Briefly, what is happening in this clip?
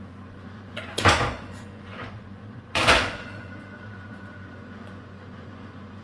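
Kitchenware knocking and clattering as it is handled.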